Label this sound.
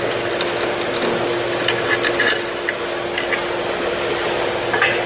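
hand tools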